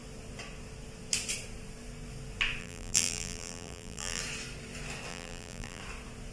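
Long metal spatula scraping and clinking against a metal kadhai while stirring whole spices frying in hot oil: several separate, sharp strokes.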